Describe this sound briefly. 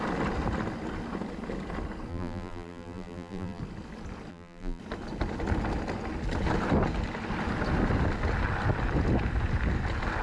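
Wind buffeting the camera microphone over the rumble and rattle of a mountain bike rolling along a rough dirt trail, with short knocks from bumps.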